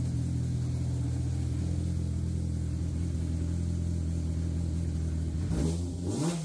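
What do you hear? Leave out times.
Polaris RZR side-by-side engine idling steadily through a newly fitted Trinity Racing aftermarket exhaust.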